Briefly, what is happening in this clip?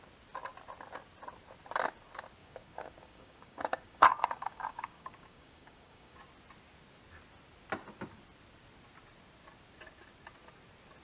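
Hands handling a halogen headlight bulb and clear plastic headlight parts: irregular plastic clicks, scrapes and rustling in short bursts with quiet pauses between them.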